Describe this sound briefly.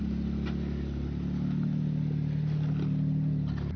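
Jeep Wrangler JK's engine working as the 4x4 crawls up a rock step, revs rising and falling.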